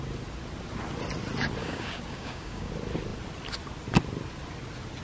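Domestic tabby cat purring quietly while licking its paw, with a few small licking clicks and one sharper click about four seconds in.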